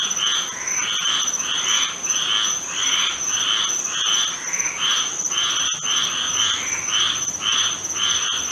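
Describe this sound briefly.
A chorus of many frogs calling at night.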